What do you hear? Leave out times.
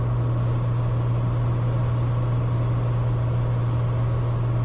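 Light aircraft's engine and propeller running steadily in cruise, heard inside the cabin as a loud, unchanging low hum with a constant rushing noise over it.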